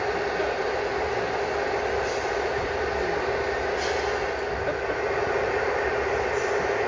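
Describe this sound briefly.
Model coal train's hopper cars rolling steadily along the track, a continuous rumble with a constant hum, over background voices.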